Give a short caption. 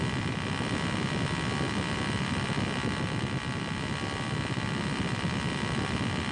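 Homemade single-cylinder model nitro engine running steadily at high speed: a loud, continuous, high-pitched buzzing drone.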